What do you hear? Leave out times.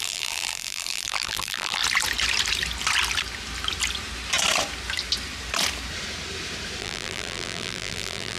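Water splashing and trickling as small bata fish are washed by hand in a steel bowl of water and lifted out dripping.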